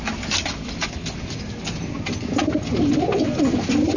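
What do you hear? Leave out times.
Domestic pigeons cooing again and again, several birds overlapping, with occasional short wing flutters and clicks.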